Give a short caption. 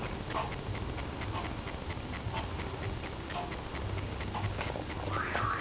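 Pug snorting and snuffling in short, repeated snorts.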